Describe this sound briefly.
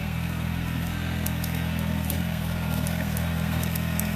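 Kubota L2501 compact tractor's three-cylinder diesel engine running steadily, getting gradually louder as the tractor drives closer.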